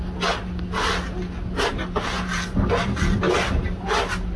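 Dry grains rustling and clicking in a plastic basin as a hand picks through and sorts them, in short irregular strokes.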